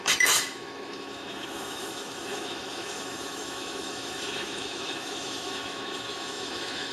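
Induction cooktop's cooling fan running steadily, with a faint hum and a soft sizzle from butter and pepper jelly melting in a stainless saucepan as it is stirred. A short, sharp clink comes just after the start.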